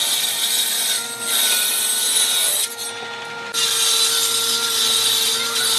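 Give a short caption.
Table saw on a combination woodworking machine ripping a wooden board lengthwise: a steady whine from the spinning blade under the rasping hiss of the cut.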